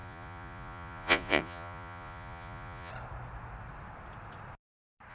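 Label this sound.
ambient noise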